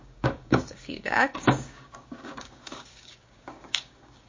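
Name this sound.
glue bottle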